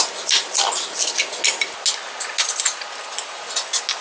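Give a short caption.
Chef's knife chopping a green onion on a plastic cutting board.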